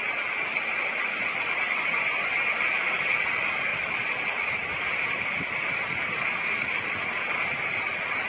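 Steady rushing hiss of heavy rain and floodwater, even throughout with no breaks.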